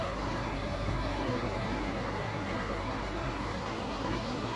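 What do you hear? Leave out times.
Chevrolet medium-duty tow truck's engine idling steadily.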